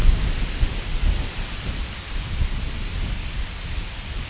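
Wind buffeting the microphone in uneven low gusts, with insects chirping in the background: a regular high chirp about two to three times a second over a steady high buzz.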